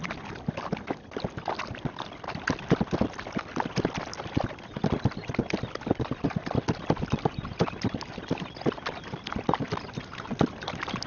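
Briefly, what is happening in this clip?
Kayak paddle strokes splashing and dripping, sped up into a rapid, unbroken patter of water sounds.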